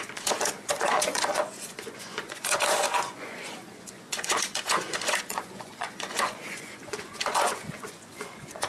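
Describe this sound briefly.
Hard plastic dog puzzle feeder clicking and clattering in irregular knocks as a small dog paws at its top disc and noses its lidded compartments to get at the food.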